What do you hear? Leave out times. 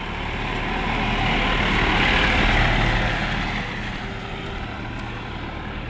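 A motor vehicle driving past at close range.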